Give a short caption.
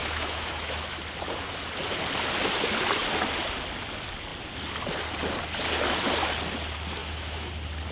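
Small sea waves washing in along the shoreline.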